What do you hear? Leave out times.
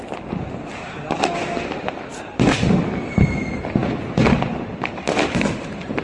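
Fireworks and firecrackers going off on all sides: many sharp bangs at irregular intervals.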